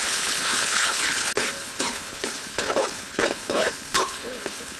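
Shallots and chili paste sizzling in hot oil in a steel wok, with a steady hiss. About a second and a half in the hiss drops, and a metal spatula scrapes and clinks against the wok about a dozen times, some strikes ringing briefly.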